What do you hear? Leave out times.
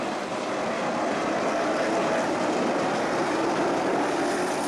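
A field of stock cars racing on an asphalt short-track oval.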